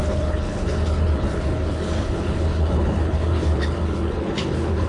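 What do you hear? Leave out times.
Talent 2 (class 442) electric multiple unit under way, heard from inside: a steady deep rumble of wheels on track.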